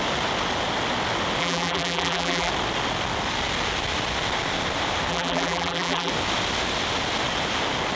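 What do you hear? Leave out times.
Loud wind rushing over the microphone during a skydive freefall.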